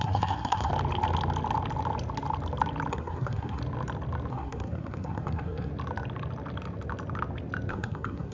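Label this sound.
pouring tea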